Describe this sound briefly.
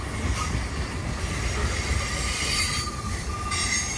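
Freight cars of a long manifest train rolling through a tight curve: wheel flanges squealing against the rail in long, high, steady whistles that shift in pitch and overlap, over a steady low rumble of the wheels, with a few sharp clanks.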